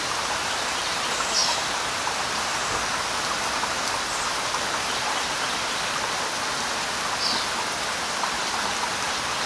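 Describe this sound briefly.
Steady rain, an even hiss without a break.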